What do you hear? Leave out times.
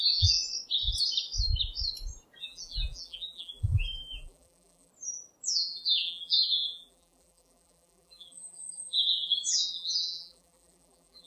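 Small birds chirping and twittering in quick high runs that come in several bouts with pauses between them.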